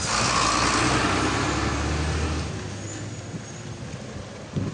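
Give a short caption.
Street traffic heard from a moving vehicle: engine and road noise.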